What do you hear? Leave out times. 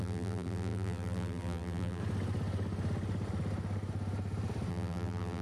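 Suzuki Let's 4 Palette scooter's small four-stroke single-cylinder engine idling steadily, with an even, rapid pulse.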